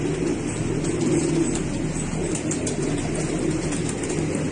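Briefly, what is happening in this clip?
Fancy pigeons cooing steadily in a loft.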